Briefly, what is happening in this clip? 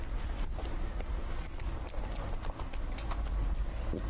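Close-miked chewing and mouth sounds from eating soft steamed buns, with many short wet clicks. Under them runs a steady, loud low rumble.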